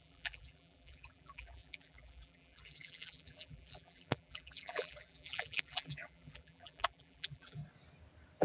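Paddle stirring calm sea water beside a small outrigger boat, with scattered small splashes and drips of water.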